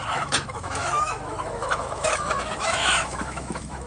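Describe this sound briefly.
A flock of chickens clucking and squawking.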